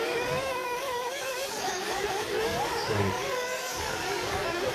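Several 1/8-scale RC off-road buggies' small nitro engines running together at high revs, each rising and falling in pitch as the cars accelerate and ease off around the track.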